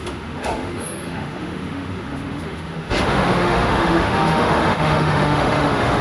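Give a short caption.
Road traffic noise, a steady rushing with a low engine hum.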